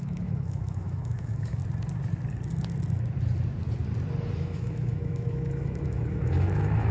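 Wind buffeting the microphone as a low rumble that grows louder near the end, over a wood fire burning in a hobo stove and crackling faintly.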